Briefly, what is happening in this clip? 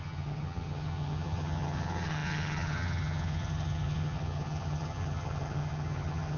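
Busy road traffic passing close: heavy trucks and cars running by with a steady low engine rumble that swells as each vehicle goes past.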